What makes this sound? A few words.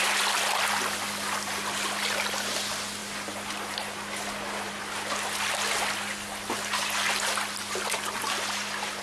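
sea waves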